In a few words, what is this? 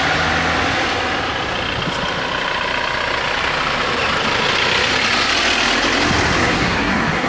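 vehicle engine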